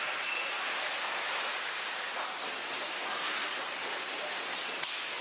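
Edible oil packaging line running: a conveyor carries plastic bottles through the machine with a loud, steady mechanical noise and an occasional sharp click.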